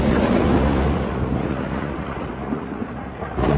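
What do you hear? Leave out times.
Thunder: two loud rumbling peals.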